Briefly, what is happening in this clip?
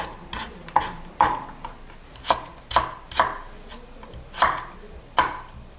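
Kitchen knife cutting carrot into thin matchsticks on a wooden cutting board.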